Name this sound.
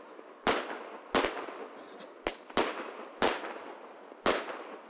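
fireworks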